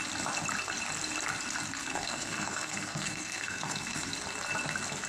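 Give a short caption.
Close-miked chewing of a crunchy centipede: scattered small crackles over a steady hiss.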